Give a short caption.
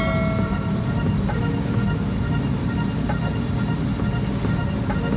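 Steady low rumble of a cargo ship under way, its diesel engine drone mixed with the churning wake.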